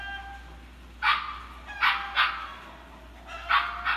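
Husky puppies barking: a short whine at the start, then five sharp barks, mostly in quick pairs.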